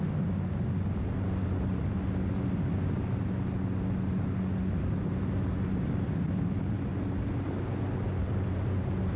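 Piston engine and propeller of a Conquest high-wing light aircraft running steadily at climb power, a constant drone under heavy wind rush.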